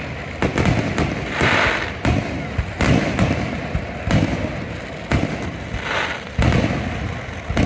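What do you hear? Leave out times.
Aerial fireworks display.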